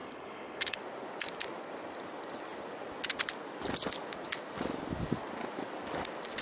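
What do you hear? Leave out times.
Small wild birds (tits and a nuthatch) calling with short, high, thin chirps scattered throughout.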